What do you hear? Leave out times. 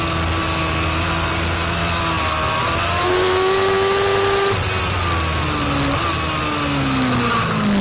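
2000 Yamaha R6's 600 cc inline-four engine at track pace. The revs hold high.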